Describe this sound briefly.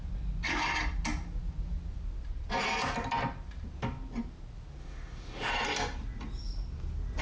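Hand-cranked motorcycle scissor jack being wound up by its crank handle.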